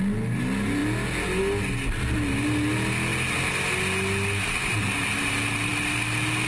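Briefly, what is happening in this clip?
Ford Mustang Mach 1 engine at full throttle on a drag run. It climbs through the gears, and the pitch drops back at each shift.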